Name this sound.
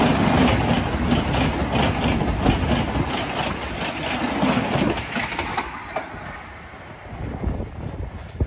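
train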